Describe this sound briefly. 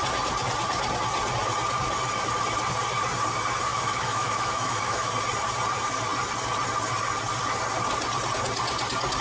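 KitchenAid 7-quart stand mixer running steadily with its dicing attachment, cutting celery into small cubes.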